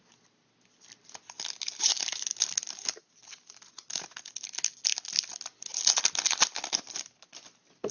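Foil wrapper of a Topps Chrome trading-card pack being torn open and crinkled by hand, in two long spells of crackling with a short pause between them, then a few scattered rustles.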